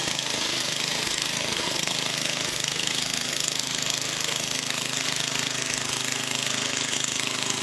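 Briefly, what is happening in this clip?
JCPenney garden tractor's engine running steadily at an even pitch and level.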